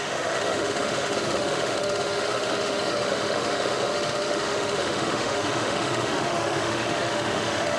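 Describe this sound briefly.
Large scroll saw running steadily, its reciprocating blade cutting through a wooden panel.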